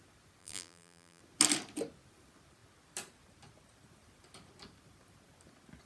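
Scattered sharp plastic clicks and clatters of Lego pieces being handled, with the loudest cluster about one and a half seconds in and a few fainter clicks after.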